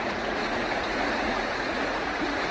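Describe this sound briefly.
Steady rushing of flowing river water around a small boat, with no distinct events.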